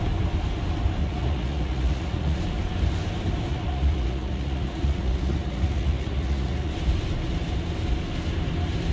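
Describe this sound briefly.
Electric Tesla car heard from inside the cabin at highway speed on a wet road.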